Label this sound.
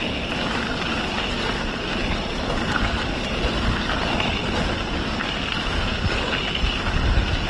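mountain bike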